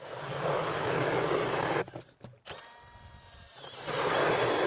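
DeWalt cordless drill turning an 8-inch Eskimo pistol bit ice auger, its blades grinding through ice. About two seconds in it nearly stops, runs slower with a thin motor whine, then picks back up to full speed about four seconds in; the drill's battery is close to dead.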